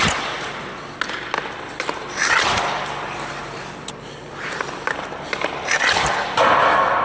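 Hockey slapshots taken with a Bauer Agent composite stick: several sharp cracks of the blade striking the ice and puck, each followed by a swell of noise as the shot rings and echoes around the rink.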